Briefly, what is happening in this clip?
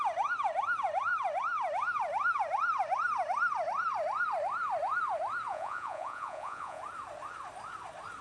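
Fire truck siren yelping, a rapid up-and-down wail that repeats steadily.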